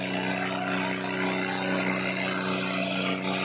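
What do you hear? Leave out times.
Tractor diesel engines of a John Deere and an Eicher running hard at steady high revs, with crowd noise around them.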